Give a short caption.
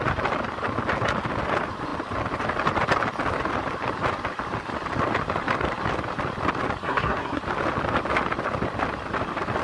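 Steady rushing noise of a moving electric-hauled passenger train heard from on board, wheels running on the rails mixed with wind buffeting the microphone.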